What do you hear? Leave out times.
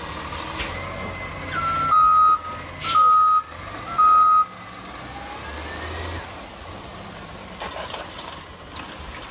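Automated side-loader garbage truck.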